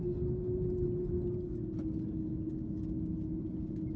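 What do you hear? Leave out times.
Airbus A330-300 taxiing, heard from inside the cabin.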